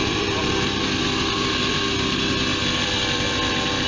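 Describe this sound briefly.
Small petrol engine running steadily at a constant speed, with no change in pitch.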